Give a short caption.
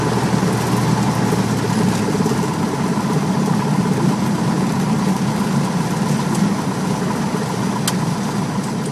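Cessna 172's piston engine and propeller running steadily at low power on the ground, heard from inside the cabin.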